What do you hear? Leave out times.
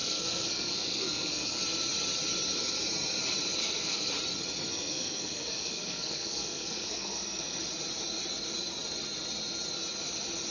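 Fabric laser cutting machine running as it cuts: a steady hiss with a high whine over it.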